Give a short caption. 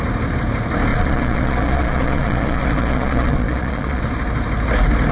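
1992 Ford F700 bucket truck's engine running steadily at idle while the aerial boom is operated, its sound shifting briefly a few times.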